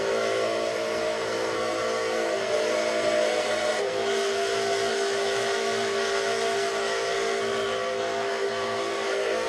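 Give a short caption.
Benchtop scroll saw running steadily while cutting 5 mm plywood.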